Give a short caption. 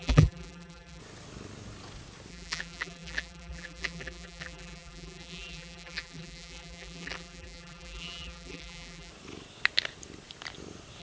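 A cat purring steadily while its fur is brushed with a pink bristled grooming brush, with soft rustles and clicks of the strokes.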